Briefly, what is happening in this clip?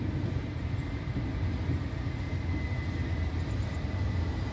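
PKP Intercity EU07 electric locomotive hauling a passenger train, approaching and running in along the platform, its rumble growing steadily louder as it nears.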